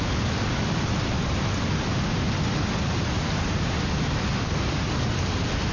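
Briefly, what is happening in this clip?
Heavy thunderstorm rain: a dense, steady hiss with a constant low rumble underneath and no separate thunderclaps.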